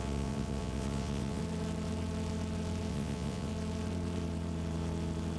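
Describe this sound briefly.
Electric motor and propeller whine of an FPV model aircraft, picked up by its onboard camera.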